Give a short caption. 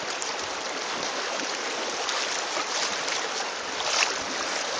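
Rushing water of a creek riffle around a kayak, with a few brief sharper splashes.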